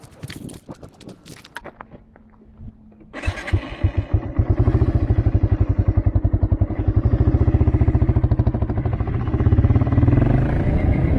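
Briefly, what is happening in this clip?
Clicks and scrapes of handling the bike.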